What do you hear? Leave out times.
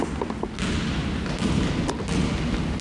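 A basketball bouncing on a hardwood gym floor.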